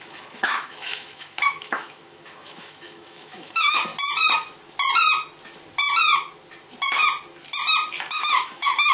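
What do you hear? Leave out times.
A plush penguin squeaky toy squeaking over and over as a small dog bites it.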